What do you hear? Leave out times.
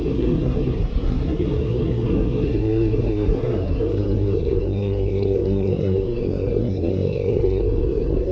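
Yamaha YZF-R15's single-cylinder engine running through a Tridente F21 full-system exhaust while riding.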